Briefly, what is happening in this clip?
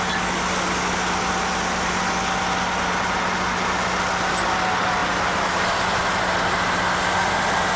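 Boat engine running steadily: an unbroken drone with a constant low hum under a wash of even noise, with no change in speed.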